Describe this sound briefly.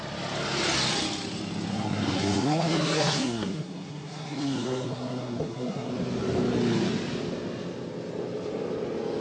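Motorcycles passing close by on a highway.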